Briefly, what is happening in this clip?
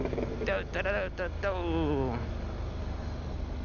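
Honda NC 750 parallel-twin motorcycle engine running on the road under steady throttle.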